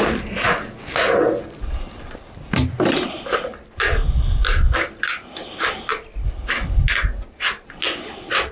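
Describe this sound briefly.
Hand metal snips cutting painted sheet-metal roofing.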